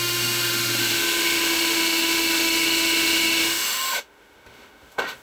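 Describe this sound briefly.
Cordless SKIL drill spinning a Ryobi countersink bit into a wood block for a test countersink.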